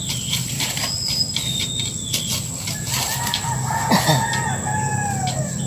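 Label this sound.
rooster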